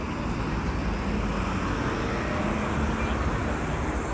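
Road traffic at a city intersection: cars and a taxi driving through close by, a steady traffic noise that swells a little in the middle.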